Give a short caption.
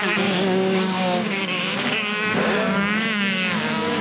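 Supermini motocross bike engines revving hard and rising and falling rapidly in pitch as riders work the throttle over jumps and hills, more than one bike at a time.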